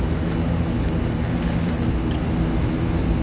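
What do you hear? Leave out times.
Steady droning buzz of insect wings, Asian giant hornets and honeybees at a beehive.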